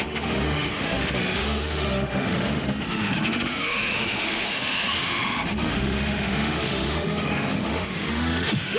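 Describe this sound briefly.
Motor vehicle engines revving hard, their pitch rising and falling again and again.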